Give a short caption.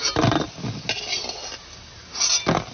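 Metal spatula scraping and clinking against a steel kadai and a steel plate as fried chhana balls are lifted out of the oil, a few sharp strokes.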